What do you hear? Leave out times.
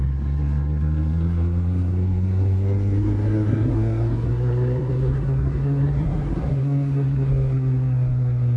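Honda Hornet motorcycle's inline-four engine under way, its pitch climbing and falling several times as the bike accelerates through the gears and slows again, with sudden drops at the gear changes.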